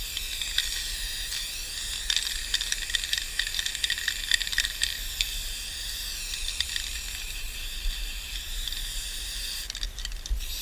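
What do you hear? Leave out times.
Aerosol spray-paint can hissing in long sprays, cutting off a few times when the nozzle is released.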